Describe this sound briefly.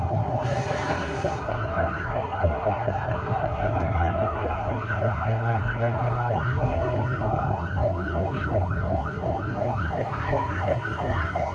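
Emergency vehicle sirens heard from inside a rescue vehicle's cab on an emergency run to a fire.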